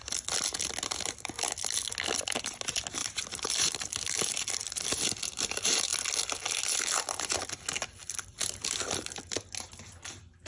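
Panini Prizm baseball fat-pack wrapper being torn open and crinkled by hand, a dense crackling that dies away about nine seconds in.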